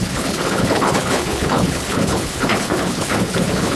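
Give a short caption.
Graphite pencil scratching on paper in short, irregular strokes as lines are sketched in.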